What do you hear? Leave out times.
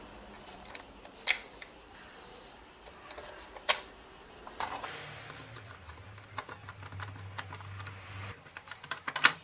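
Scattered small plastic clicks and taps as the scooter's plastic handlebar cover parts are handled and pressed together.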